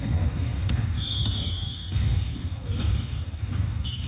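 Volleyball bounced on a hardwood gym floor, with a sharp thud about a second in and another about three seconds in, over a steady low rumble of the hall. A high steady tone runs for nearly two seconds between the thuds.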